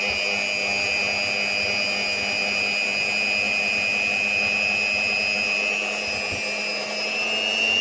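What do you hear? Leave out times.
A few clicks.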